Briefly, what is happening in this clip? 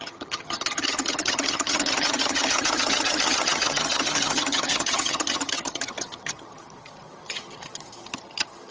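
Hand-cranked Singer Model 66K sewing machine stitching through fabric.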